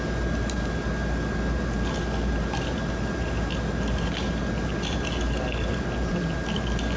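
Steady low background hum with a faint constant high tone, and scattered light clicks and taps.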